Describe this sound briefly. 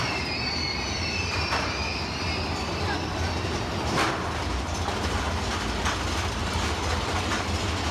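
Big Thunder Mountain Railroad mine-train roller coaster running along its track, heard from on board: a loud, steady noisy rush over a low rumble.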